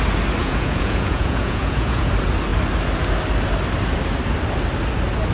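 Steady rushing noise of rain falling on wet paving and water running down a stepped cascade fountain.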